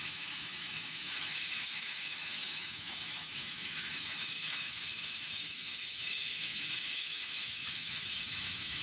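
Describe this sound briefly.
Oxy-fuel cutting torch hissing steadily as it cuts through steel plate.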